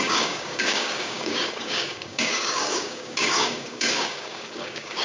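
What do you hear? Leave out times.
Metal spatula stirring and scraping thick onion-tomato masala around a kadhai, the masala sizzling in hot oil.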